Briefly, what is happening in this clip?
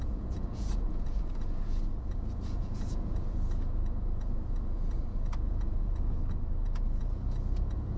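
Toyota Land Cruiser Prado driving slowly, with a steady engine and tyre rumble.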